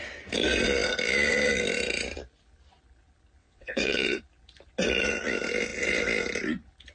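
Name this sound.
burp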